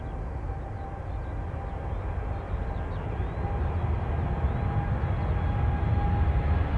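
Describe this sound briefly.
KLM Boeing 787-10 airliner departing, its jet engines giving a steady whine over a low rumble that grows steadily louder.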